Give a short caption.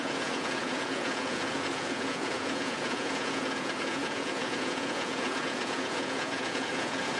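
Enco No. 30 mill-drill running steadily at its fast belt speed, its motor and belt drive giving a loud, even whine with several held tones, while a center drill is fed into a small banjo bolt.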